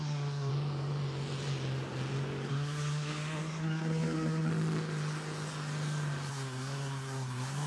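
Turbocharged diesel engine of a Pro Stock pulling tractor running hard at high, steady revs under load. Its pitch dips briefly near the end.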